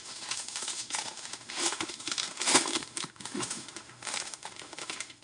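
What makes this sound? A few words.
card pack wrapper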